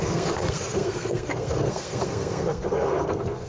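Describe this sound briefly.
Wind rushing over the microphone of a camera carried in flight, a loud continuous roar that swells and eases in gusts.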